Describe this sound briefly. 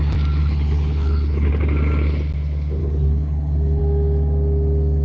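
John Deere compact excavator's diesel engine running steadily as the boom swings and lowers the bucket.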